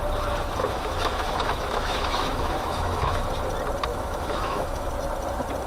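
Cabin noise picked up by a car dashcam in slow traffic: a low, steady rumble of engine and road, with a few light clicks and one sharper knock a little over two and a half seconds in.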